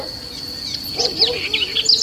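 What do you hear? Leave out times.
House wren (corruíra) singing.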